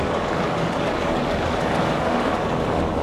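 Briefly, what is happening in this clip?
OH-58D Kiowa Warrior scout helicopter flying low, with steady rotor and engine noise.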